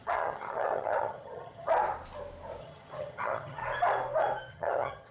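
Dog barking repeatedly: about nine short barks, several in quick pairs.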